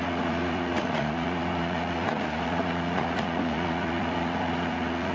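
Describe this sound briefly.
John Deere 500C backhoe's engine running steadily while the hydraulic boom and bucket dig and dump gravel.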